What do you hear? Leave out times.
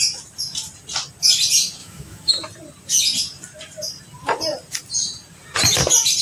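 Vinyl electrical tape being pulled off its roll and wound around a wire joint.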